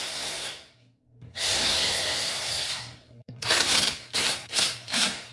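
Cordless drill spinning a bolt at a quad's foot peg: two runs of about two seconds each, then a string of short trigger bursts, then a steady run near the end.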